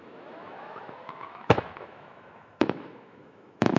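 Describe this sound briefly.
Aerial firework shells bursting with sharp bangs.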